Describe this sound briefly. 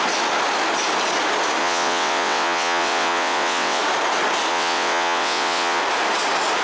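New York City subway train running on the rails, its wheels clattering over the rail joints.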